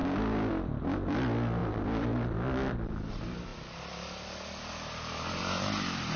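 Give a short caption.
Husaberg FE450e's single-cylinder four-stroke engine being ridden, its pitch rising and falling as the throttle is worked.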